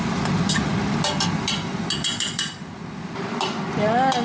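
Metal spoon stirring pork, tomatoes and onions in a stainless steel pot, with repeated sharp clinks and scrapes of the spoon against the pot.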